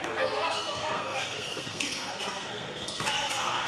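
Basketball game sounds in a large gym: several indistinct voices of players and onlookers calling out over one another, with a basketball bouncing on the hardwood court.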